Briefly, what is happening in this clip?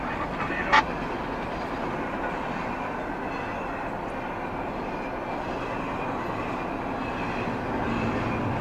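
Double-stack intermodal freight train's well cars rolling past close by, a steady rumble of wheels on rail.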